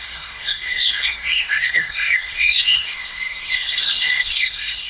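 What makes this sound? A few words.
songbird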